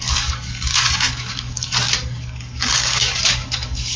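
Thin paper pages rustling in several short bursts as a Bible is leafed through to find a passage.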